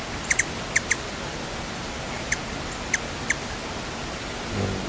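Hummingbirds at a nectar feeder giving short, squeaky chip notes, some single and some in quick pairs, scattered irregularly, with a brief low wing hum near the end.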